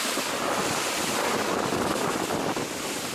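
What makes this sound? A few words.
wind and waves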